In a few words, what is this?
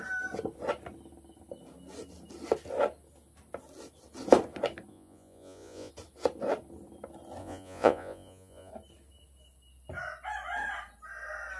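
rooster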